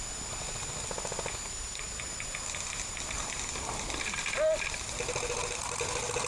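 Rustling and runs of rapid clicks as a player moves fast through woodland undergrowth, the clicking denser and louder from about four and a half seconds in. A faint steady high whine runs underneath.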